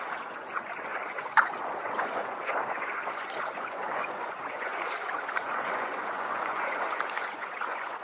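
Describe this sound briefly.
Water gurgling and trickling along a kayak's hull as it is paddled, with scattered sharp ticks and a few louder knocks.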